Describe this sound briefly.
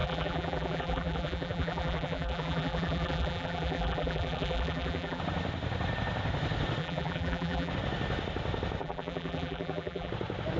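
Boeing CH-47 Chinook tandem-rotor, twin-engine helicopter flying close, its two rotors beating steadily with a thin high whine above the beat. The sound dips slightly in loudness a couple of times.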